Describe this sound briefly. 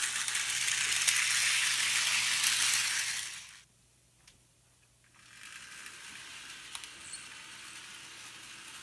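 HO-scale Thomas the Tank Engine model locomotive running along the track pulling a coal car.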